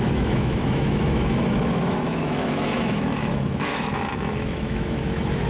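Motorcycle engines rumbling on the road around the car, heard from inside the car's cabin over the car's own road noise. A brief rushing hiss comes about three and a half seconds in.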